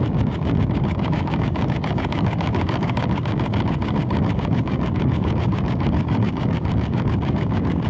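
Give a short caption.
Steady rough rushing noise with a fast, dense rattle, picked up by a weather balloon's onboard camera during ascent: airflow over the payload and the box shaking.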